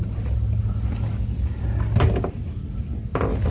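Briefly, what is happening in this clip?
Footsteps and handling knocks as someone goes down a boat's stairs into the cabin: a few sharp knocks at irregular intervals.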